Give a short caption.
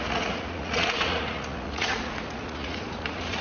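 Crumpling and rustling of a large sheet of thin foam packing wrap being handled, in several short bursts, over a steady low hum.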